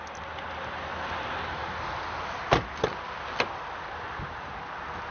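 2017 Jeep Cherokee rear door being opened: a sharp latch click about two and a half seconds in, then a few lighter clicks and knocks, over a steady rushing background noise with a low hum.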